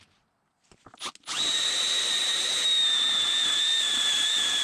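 Milwaukee M12 cordless drill boring into 3/8-inch steel plate with a twist bit. After a few light clicks it starts about one and a half seconds in and runs steadily with a high whine.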